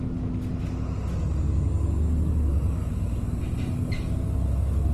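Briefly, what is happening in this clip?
Alexander Dennis Trident 2 Enviro400 double-decker bus on the move, heard from inside the passenger cabin. Its diesel engine drones low, rising and falling in pitch and level with engine speed, with a few short rattles and clicks from the bodywork.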